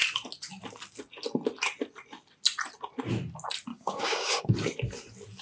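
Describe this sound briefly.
Close-miked eating: irregular crunching and wet chewing of crispy deep-fried chicharon bulaklak (pork mesentery).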